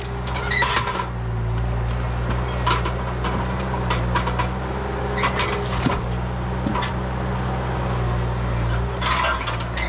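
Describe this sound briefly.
ASV compact track loader's diesel engine running steadily under work, with scattered knocks and clunks as logs are handled.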